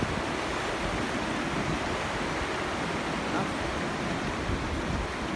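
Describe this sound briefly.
Steady rushing of a fast mountain river running over stones, swollen with snowmelt.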